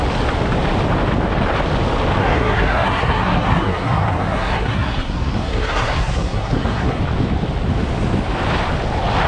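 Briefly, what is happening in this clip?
Wind buffeting a GoPro's microphone while skiing downhill at speed, with the hiss of skis scraping over the packed piste that swells louder a couple of times.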